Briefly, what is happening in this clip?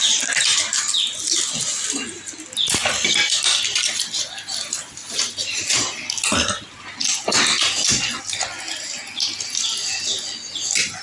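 Two boys eating rice and curry with their hands: wet chewing and lip-smacking, and fingers mixing food on the plates, in irregular short smacks and clicks.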